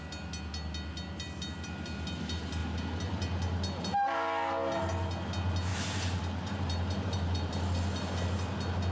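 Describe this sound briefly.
EMD diesel freight locomotives (SD40-2s and a GP38-2) running past with a steady low engine drone.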